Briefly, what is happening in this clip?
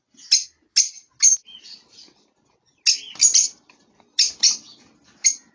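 Lovebird chicks giving short, high chirps over and over at an uneven pace.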